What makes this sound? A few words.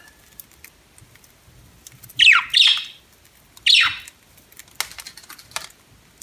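budgerigar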